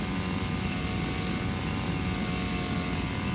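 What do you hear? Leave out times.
Small engine of a brush cutter running steadily while cutting grass, its pitch wavering a little as the blade takes the load.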